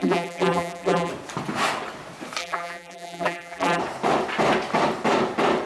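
Scissors snipping through paper: a series of short, sharp cuts, a few spaced out at first, then quicker from about three and a half seconds in at roughly three snips a second.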